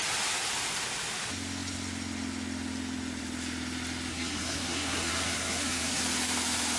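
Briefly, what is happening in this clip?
Heavy rain pouring onto a flooded street while vehicles drive through the standing water, tyres hissing and splashing.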